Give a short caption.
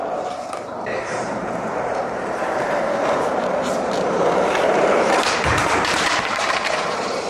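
Skateboard wheels rolling and pushing along a smooth concrete floor, with several heavy thumps of the board popping and landing spread through the run.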